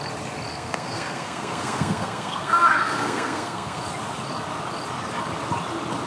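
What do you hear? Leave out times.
Outdoor ambience.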